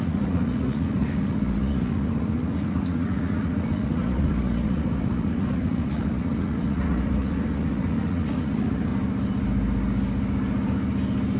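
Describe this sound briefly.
A steady low mechanical hum, even and unchanging throughout, with faint light scrapes and ticks of a potato being peeled by hand.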